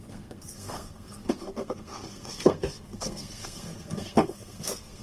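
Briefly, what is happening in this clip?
Plastic shrink-wrap on a laptop box being slit and peeled off, crinkling and tearing in irregular crackles, with scattered clicks and taps from handling the cardboard box.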